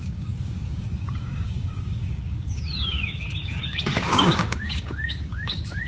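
Birds singing: a clear whistle slides down in pitch about two and a half seconds in, a brief louder noise follows, then a quick run of short rising chirps, over a steady low rumble.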